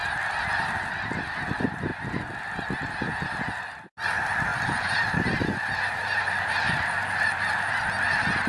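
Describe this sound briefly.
A huge flock of snow geese calling all at once as they fly in to land: a dense, unbroken chorus of overlapping honks and yelps.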